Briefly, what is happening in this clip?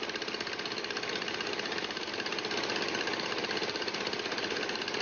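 Small stationary engine driving a water pump, running steadily with a fast, even chugging.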